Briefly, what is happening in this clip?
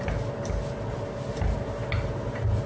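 Metal spoon stirring flour into dough in a glass mixing bowl, with scraping and clinks against the glass. After a brief break, only soft taps and rubbing are heard, over a steady hum.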